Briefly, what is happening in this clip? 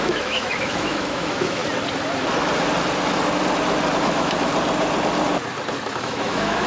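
An engine running steadily under outdoor noise, with faint voices.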